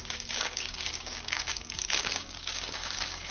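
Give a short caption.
Plastic shrink wrap being torn and crinkled off a Blu-ray case in a run of crackling bursts.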